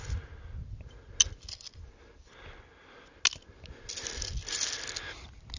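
Flat shale fragments clinking and scraping against each other as a hand shifts and turns them over in a loose pile, with two sharp clinks, one about a second in and one about three seconds in, and a longer rummaging scrape after that.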